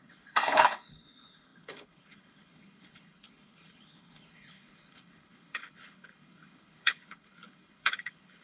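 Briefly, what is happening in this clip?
Scattered sharp clinks and short rattles of metal camp gear as a small steel tabletop barbecue grill is set up and loaded with charcoal.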